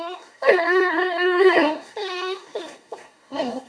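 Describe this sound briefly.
Boxer dog whining to be given a water bottle.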